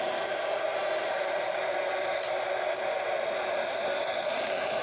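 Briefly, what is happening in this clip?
Xinlin X181 Navgator X6 quadcopter flying overhead, its motors and propellers making a steady whir.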